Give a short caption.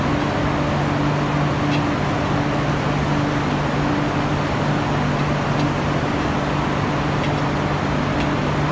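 Steady industrial din of steel-plant machinery: a constant low hum and a higher hum that comes and goes, under an even rush of noise.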